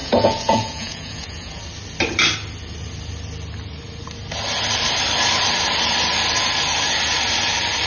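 Steel spoon clinking against a metal pot while stirring onion, garlic, mustard seeds and curry leaves frying in oil, with a knock about two seconds in. About four seconds in, wet ground tomato-coconut masala is poured into the hot oil and a loud steady sizzle starts.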